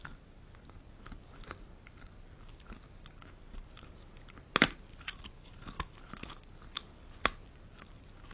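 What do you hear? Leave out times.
Jack Russell terrier chewing a raw pig's trotter.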